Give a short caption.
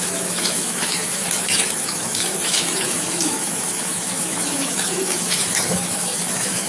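Thick green chilli paste cooking gently in a frying pan over very low heat: a faint hiss with a few scattered small pops and ticks.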